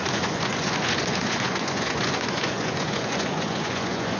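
Steady rain falling, with drops pattering on a beach umbrella overhead.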